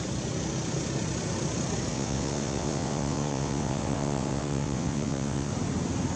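Steady, loud outdoor background noise: a continuous low rumble with a hiss above it and no distinct events.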